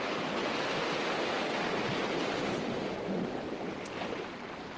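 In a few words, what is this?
waves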